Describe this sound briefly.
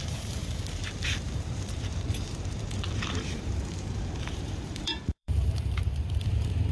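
A whole slinger fish sizzles on a braai grid over hot coals as basting is brushed onto it. Small crackles come from the coals, and a steady low rumble runs underneath.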